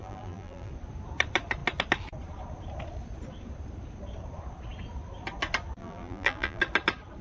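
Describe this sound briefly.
Bricklaying: a steel trowel tapping and scraping on red bricks and wet mortar, and bricks clinking as they are set in place, in short scattered runs of sharp taps.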